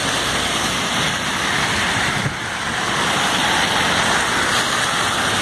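Rain falling steadily, an even hiss without breaks.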